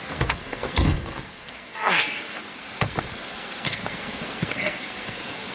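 A car's passenger door being unlatched and pushed open: a deep clunk about a second in, then a brief falling creak as it swings, with a few small clicks and knocks from the door and its handle.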